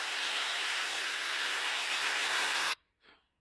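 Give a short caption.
Cordless power ratchet running down a fastener at the front axle's steering knuckle.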